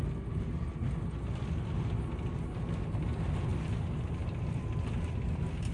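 Low, steady rumble in the cabin of an Airbus A350 rolling out on the runway after touchdown, ground spoilers raised, with a faint thin tone that slowly falls in pitch.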